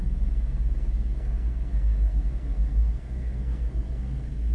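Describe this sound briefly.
Nissan GT-R's twin-turbo V6 idling steadily, heard from inside the cabin while the car sits stationary.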